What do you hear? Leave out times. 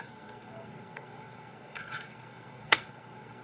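Scattered sharp taps and clicks, about seven in all, from eggs being handled and tapped against a stainless steel stand-mixer bowl.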